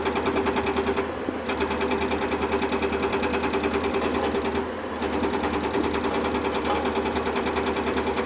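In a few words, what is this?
hydraulic breaker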